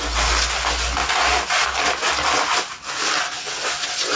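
Rustling and rubbing of a paper scroll being handled, a steady run of short scratchy sounds, with a low rumble of handling in the first half.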